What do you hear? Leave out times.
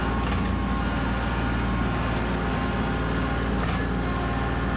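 Kubota compact tractor's diesel engine running steadily under load while the front loader is worked, with a steady whine that shifts in pitch now and then.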